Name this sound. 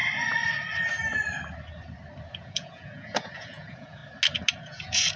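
rooster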